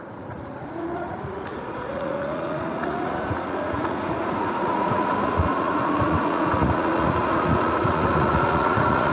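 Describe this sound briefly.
Sur-Ron X electric dirt bike pulling away from a stop.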